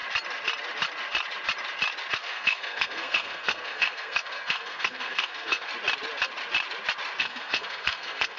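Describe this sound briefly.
Walk-behind powered onion transplanter running as it plants.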